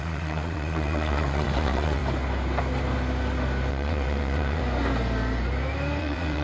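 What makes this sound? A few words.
bulldozer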